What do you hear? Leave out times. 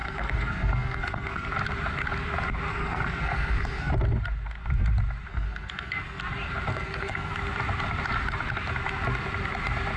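An engine running steadily under indistinct voices, with low wind and handling rumble on the microphone.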